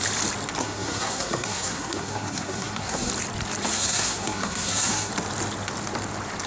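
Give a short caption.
Water splashing and lapping around a moving kayak, with wind rumbling on the phone's microphone and a faint low steady hum underneath.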